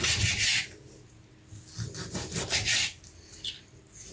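Kitchen knife slicing raw squid on a cutting board: two bouts of quick rasping strokes, the first right at the start and the second about two seconds in.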